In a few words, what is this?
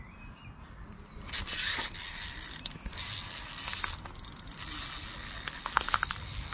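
fishing reel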